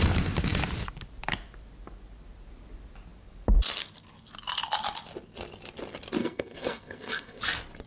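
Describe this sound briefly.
Plastic ice cream wrappers crinkling and tearing open in several long bouts with quiet pauses between.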